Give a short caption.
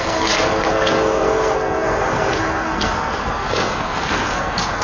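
Aerosol spray-paint cans being shaken, the mixing ball rattling fast inside the can, in three short bursts.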